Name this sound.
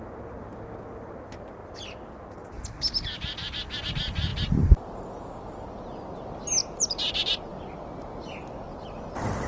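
sparrow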